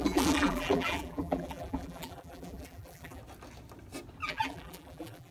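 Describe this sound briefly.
Hand-work on lawn tractor steering parts as the steering shaft is pushed into its bushing beside the sector gear.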